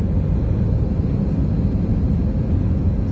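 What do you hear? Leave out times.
Jet airliner cabin noise during takeoff and climb.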